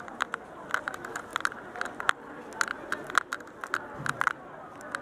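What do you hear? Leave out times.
Busy fast-food restaurant dining room.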